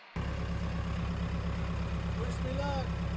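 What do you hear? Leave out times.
Compact tractor engine running steadily close by.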